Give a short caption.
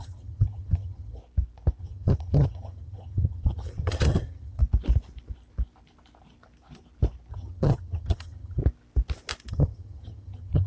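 Fountain pen with a fine stainless-steel Bock #6 nib writing on a spiral notepad: faint, irregular scratches and ticks as the strokes are made.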